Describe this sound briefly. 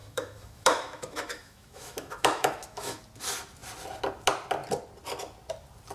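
Lids being pried off small metal cans with a small hand tool: irregular metal-on-metal clicks, scrapes and knocks, with the cans bumping on the workbench.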